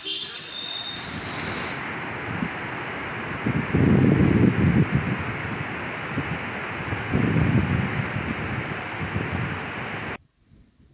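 Outdoor field sound with a steady rushing noise and heavy gusts of wind buffeting the microphone, the strongest about three to five seconds in and again about seven seconds in; it cuts off suddenly near the end.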